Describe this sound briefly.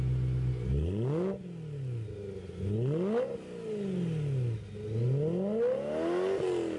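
BMW E92 M3's 4.0-litre V8 running through a Remus race exhaust.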